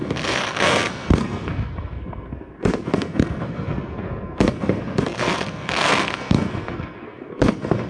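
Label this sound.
fireworks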